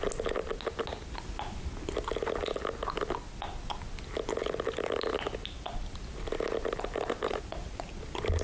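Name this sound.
hairbrush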